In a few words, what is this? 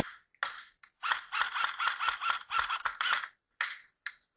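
airsoft gun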